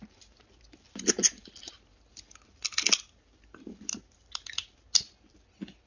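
Red snow crab being eaten: irregular crunches, cracks and snaps of shell being broken apart, mixed with chewing. The loudest snaps come about a second in, at three seconds and near five seconds.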